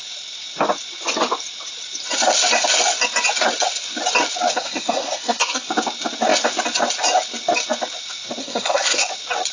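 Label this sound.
chicken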